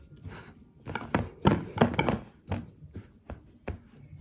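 Metal forks raking and crumbling kinetic sand, a quick irregular series of soft crunchy scrapes, loudest and busiest in the middle.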